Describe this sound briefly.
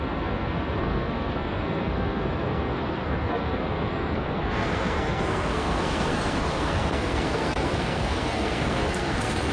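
Fast-flowing mountain river rushing steadily, an even noise of running water.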